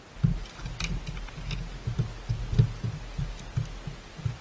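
Irregular dull thumps, a few a second, with a few light clicks, starting about half a second in: a landed bass flopping on the carpeted deck of a bass boat.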